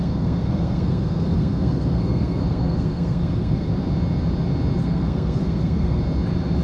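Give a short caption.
Steady drone of an Embraer 195LR's twin GE CF34-10E turbofans and the rushing airflow, heard inside the passenger cabin in flight: a deep, even roar with a faint high whine on top.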